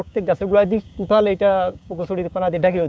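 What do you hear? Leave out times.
Speech: a man talking in short phrases with brief pauses.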